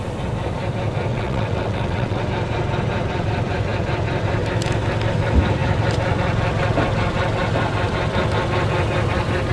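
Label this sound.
car engine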